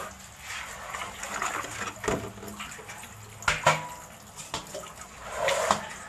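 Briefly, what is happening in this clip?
Tap water running into a plastic basin of soaking vegetables, with splashes and knocks from time to time as hands move the vegetables in the water.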